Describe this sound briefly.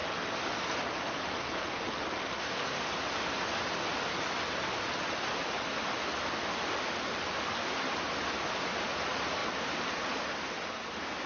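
Stream water rushing and splashing over rocks, a steady watery rush.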